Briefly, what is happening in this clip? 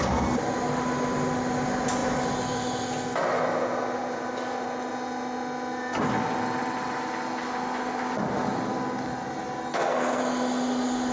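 Concrete block vibropress running.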